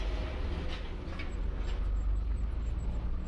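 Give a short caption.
Isuzu Giga truck's 285 PS diesel engine running while driving, heard inside the cab as a steady heavy low rumble.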